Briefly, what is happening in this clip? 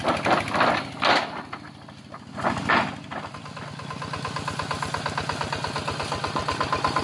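The single-cylinder diesel engine of a two-wheel walking tractor chugging steadily while it hauls timber, its drive wheel churning through mud.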